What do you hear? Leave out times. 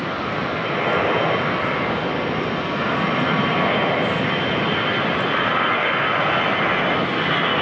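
Twin turbofan engines of an Airbus A320-family airliner at takeoff thrust during the takeoff roll and climb-out.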